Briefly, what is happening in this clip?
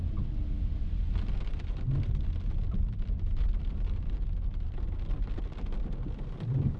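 Inside a moving car in the rain: a steady low engine and road rumble, with rain hitting the windshield and roof and a few scattered knocks.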